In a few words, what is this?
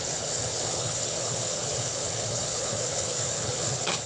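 airflow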